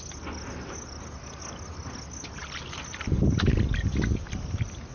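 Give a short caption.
Water sloshing and trickling in a steel bowl as raw goat legs are washed and rubbed by hand.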